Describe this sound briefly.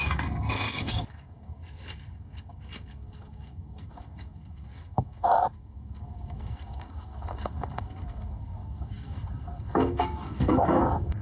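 Hand tools and metal parts clinking and scraping during work under a car, over a steady low hum.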